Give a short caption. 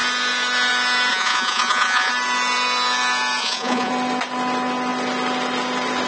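Elu 176 combination woodworking machine switched on.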